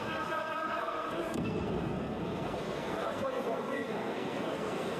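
Two sharp strikes land during a combat-sport bout, a light one just after the start and a louder one about a second in, over a steady chatter and shouting of spectators' and coaches' voices in the hall.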